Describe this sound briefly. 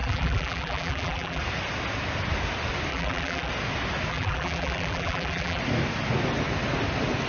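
Heavy rainstorm: a steady rush of rain and water.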